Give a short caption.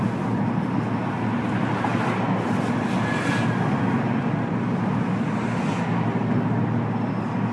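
Steady rumble of road traffic.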